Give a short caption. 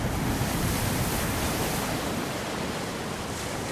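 Stormy sea surf.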